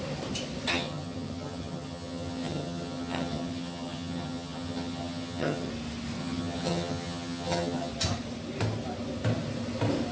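Steady hum of commercial kitchen equipment under sharp clanks of metal cookware, fryer basket and griddle utensils, which come more often in the second half, roughly one every half-second to second.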